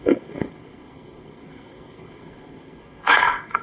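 Flour dumped from a small bowl into a mixing bowl: a brief soft rush about three seconds in that fades quickly, after near quiet, followed by a couple of light clicks as the small bowl is set down.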